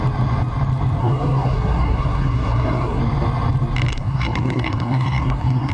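Wind rushing over an action camera's microphone, with the road bike's tyres on the asphalt, as it coasts downhill at about 55–64 km/h with no pedalling. The rushing is steady throughout, with a faint hum that comes and goes.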